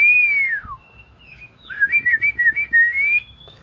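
Oriental magpie-robin (kacer) singing loud, clear 'ngeplong' whistles: one long arched note that drops away about a second in, then a warbling phrase of quick rising and falling whistles.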